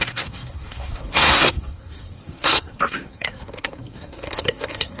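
Hands working on the rear suspension under the car: a few short scrapes and clicks of metal parts being handled. The loudest scrape comes about one and a half seconds in and a shorter one near three seconds. A steady horn-like tone starts right at the end.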